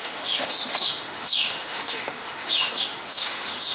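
Small birds chirping repeatedly: many short, quick chirps that slide down in pitch, with a few faint clicks among them.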